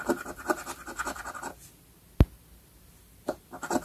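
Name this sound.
scratch-off ticket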